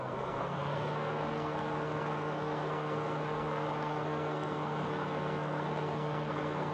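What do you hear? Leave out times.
Flight Design CTSW's Rotax 912 four-cylinder engine coming up to full power for a touch-and-go takeoff roll, heard over the cockpit intercom.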